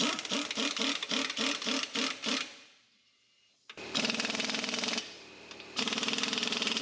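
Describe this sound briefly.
Several loud bursts of a rattling power tool, pulsing fast and evenly, fitting an impact wrench on the wheel's lug nuts.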